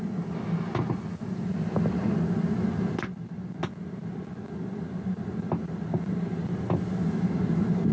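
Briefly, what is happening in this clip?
Soundtrack of a video playing through a Caliber RMD579DAB-BT car head unit's stereo speakers: a steady low rumble with scattered clicks.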